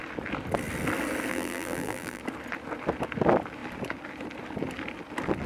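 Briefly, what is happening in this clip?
Mountain bike rolling over a rough dirt trail, its chain and frame rattling and knocking over bumps.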